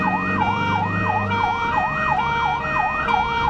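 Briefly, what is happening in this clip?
Ambulance siren sounding continuously in a fast rising-and-falling yelp during an emergency run, heard from inside the ambulance cab over engine and road noise.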